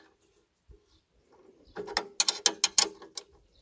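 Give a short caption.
Ratchet wrench clicking in short runs with pauses between them as it works the mounting bolt of the hiller on a walk-behind tractor.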